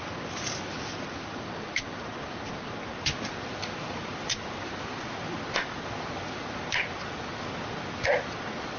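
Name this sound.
hoe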